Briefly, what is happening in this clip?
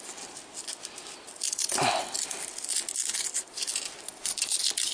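Straps and buckles being fastened to fix a swag tent to its stretcher-bed frame: scattered small clicks and fabric rustles.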